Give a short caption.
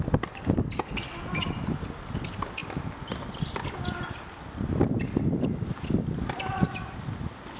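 Tennis ball struck by rackets and bouncing on a hard court during a rally, a few sharp hits heard through heavy wind noise on the microphone, with spectators' voices now and then.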